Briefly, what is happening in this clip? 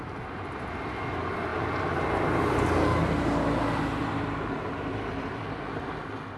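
Road vehicles passing close by.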